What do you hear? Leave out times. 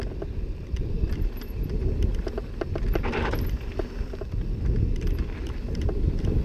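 Mountain bike running fast downhill over a dirt and stone trail: tyres rolling over the ground and the bike rattling and clattering over bumps, with constant wind rumble on the microphone.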